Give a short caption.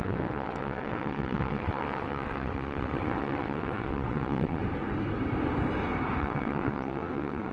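IAR 330 Puma military helicopters flying past: the steady noise of rotors and turbine engines, changing abruptly a few times.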